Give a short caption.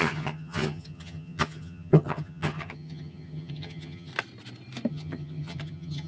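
Hard-cover album photobooks being handled and opened: an irregular run of taps, clicks and paper or card rustles.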